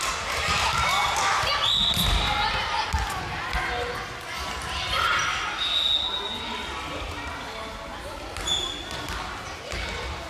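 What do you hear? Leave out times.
Children playing dodgeball in a sports hall: a ball bouncing on the hall floor and indistinct children's voices, echoing in the large room.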